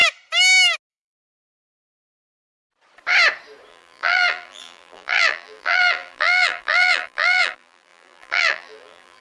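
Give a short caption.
Indian peafowl calling: a long series of loud, short notes, each rising and falling in pitch. Four come quickly.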